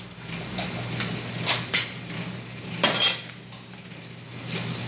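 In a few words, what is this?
serving scoop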